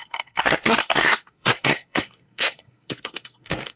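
Clear adhesive tape pulled off the roll of a desk dispenser in a series of short, loud rips.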